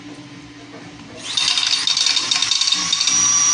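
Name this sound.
card shuffler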